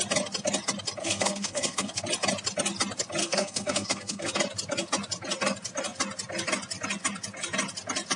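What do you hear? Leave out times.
Automatic side anchor chain making machine running steadily, a fast, continuous metallic clatter as it feeds wire and bends it into chain links.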